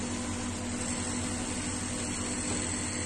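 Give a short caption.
Steady sizzling and bubbling of spiral potato twisters deep-frying in oil, over a steady mechanical hum.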